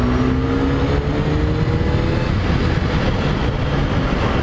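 Honda CBR600F4i inline-four engine pulling hard under acceleration, its pitch climbing for about two and a half seconds and then fading, over heavy wind and road rumble. This is a test run for a high-rev fault that the rider suspects is a lean mixture from fuel not arriving at high revs; the fuel-injection warning light does not come on this time.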